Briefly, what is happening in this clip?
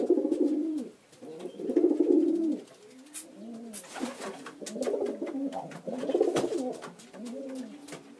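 Several domestic pigeons (rock doves) cooing, their low rolling coos overlapping almost without a break.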